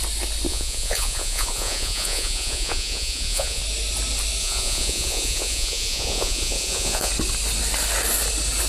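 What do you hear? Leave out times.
Close-up eating sounds: a person chewing food.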